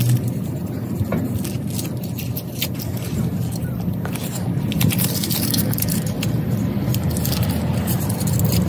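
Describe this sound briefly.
Handling noise of a metal motorcycle muffler end cap worked by hand: scattered small clicks, taps and scrapes of metal parts, over a steady low background hum.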